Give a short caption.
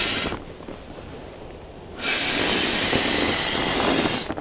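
A person breathing loudly.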